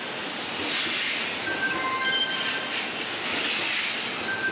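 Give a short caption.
The E001-series TRAIN SUITE Shiki-shima rolling past along the platform.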